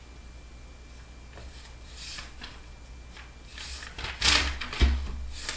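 Scattered rustles and light knocks from handling things at a desk, the loudest a clatter about four seconds in followed by a dull thump.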